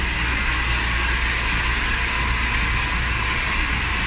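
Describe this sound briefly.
Electric hair clippers running with a steady buzz as they trim the hair at the back of a boy's neck.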